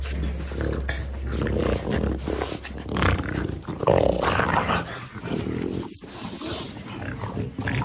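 Dogs growling as they play-fight and wrestle, in irregular rough bouts, loudest about four seconds in.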